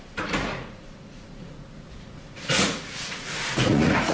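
An interior door clicking open, then a large strapped cardboard box being lifted and carried, with knocks, cardboard rustling and low thumps near the end.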